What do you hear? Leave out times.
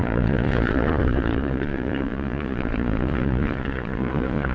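Mountain bike riding a wet, rough trail, heard through a chest-mounted GoPro: wind buffets the microphone over the rumble of the tyres, with frequent knocks and rattles from the bike.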